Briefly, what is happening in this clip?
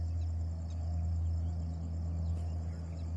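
Outdoor trackside ambience: a steady low hum with a faint, steady high-pitched drone and faint bird calls.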